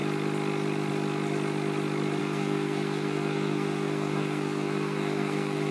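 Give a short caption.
Steady, unchanging electrical hum of aquarium equipment, a low drone made of several even tones with a faint hiss above it.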